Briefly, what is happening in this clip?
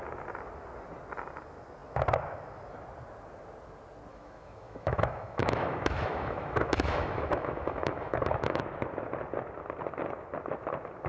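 Aerial firework shells bursting.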